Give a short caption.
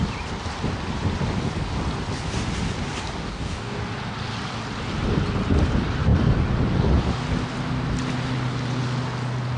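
Wind gusting hard against the microphone.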